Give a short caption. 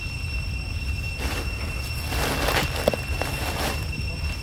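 Outdoor forest ambience with a steady, high-pitched insect drone.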